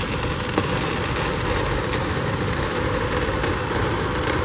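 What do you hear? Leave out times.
A knife heated in a fire slicing slowly through foil-faced rigid foam insulation board, quiet and even.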